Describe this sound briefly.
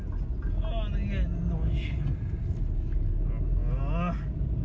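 Steady low rumble of road and wind noise from a moving vehicle driving through traffic, with short snatches of a voice over it.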